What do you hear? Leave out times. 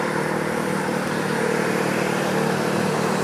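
Road traffic on a multi-lane street.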